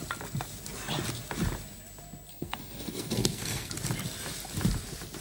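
A man eating with his hands from a bowl: scattered soft taps, rustles and mouth noises of chewing, with no steady tone.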